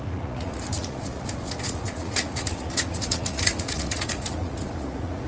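Rubik's cube lubed with body lotion being turned, its layers giving a quick run of sharp, irregular clicks from about half a second in until about four and a half seconds in, over a steady low hum.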